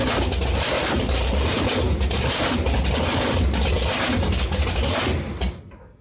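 Supercharged 540-cubic-inch big-block V8 running through open zoomie headers with a loud, uneven beat, on its first run since the boat was retired in 1998. It cuts out about five seconds in and dies away to near silence.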